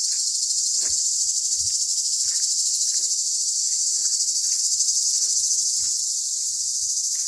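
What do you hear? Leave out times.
A chorus of cicadas singing in a continuous, high-pitched drone that holds steady throughout, with faint knocks and rustles underneath now and then.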